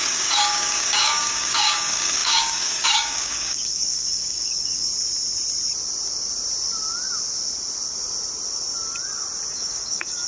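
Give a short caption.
Insects chirring steadily at a high pitch.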